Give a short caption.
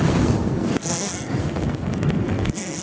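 Baitcasting reel's drag buzzing in three short high-pitched bursts as a heavy pike pulls line off against the bent rod, over wind noise.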